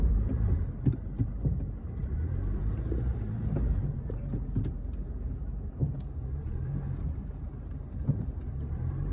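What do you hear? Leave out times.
A four-wheel-drive vehicle's engine running at low speed, heard from inside the cab, its hum swelling and easing a little as it creeps along. A few short knocks sound along the way.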